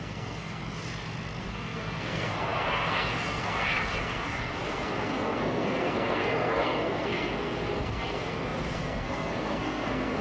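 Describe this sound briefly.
de Havilland Canada Dash 8 turboprop taxiing at low power: a steady drone from its two turbine engines and spinning propellers.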